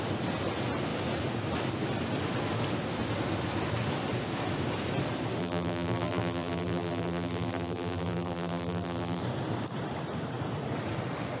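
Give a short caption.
Swift river rapids rushing and splashing over boulders: a loud, steady rush of white water.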